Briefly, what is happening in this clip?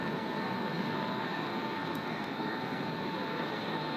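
Aircraft turbine noise: a steady whine held at a constant pitch over an even rush.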